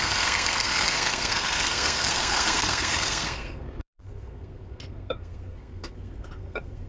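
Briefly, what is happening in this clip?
A few sharp clinks of utensils against a ceramic bowl.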